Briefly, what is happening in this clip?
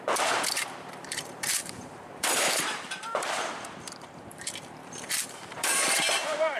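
Cowboy action shooting string of fire.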